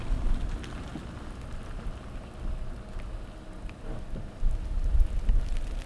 Rainy day, walking on soggy floor, recorded using a Zoom H4n
21 April 2013, 17:00